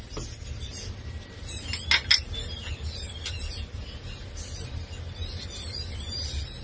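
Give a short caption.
Wooden boards being handled and set against an aluminium extrusion fence.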